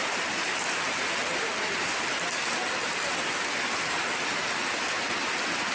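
Steady rain falling on a corrugated metal roof and a wet concrete yard, an even, unbroken hiss of rain.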